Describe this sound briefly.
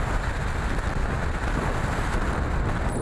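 Car driving steadily along a lane: a continuous low engine and road rumble with wind buffeting the microphone.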